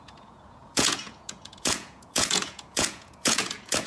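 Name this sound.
air pistol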